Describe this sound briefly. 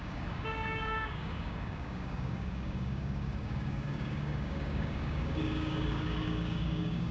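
Busy city street traffic.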